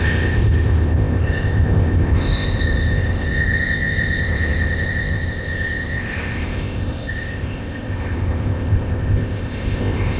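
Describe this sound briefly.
Train crossing a steel truss railway bridge.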